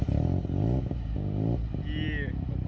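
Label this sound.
car exhaust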